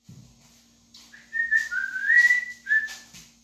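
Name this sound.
whistling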